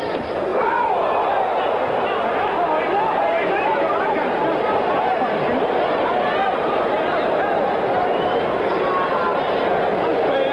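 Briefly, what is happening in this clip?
Boxing arena crowd: a steady din of many voices talking and calling out at once.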